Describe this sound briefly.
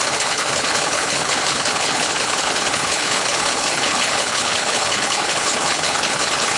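Wilesco D141 tin-toy workshop running off a model steam engine: belts and pulleys turning the tin workmen's saws, grinding wheel and polishing wheel in a steady, fast metallic clatter, like a busy workshop.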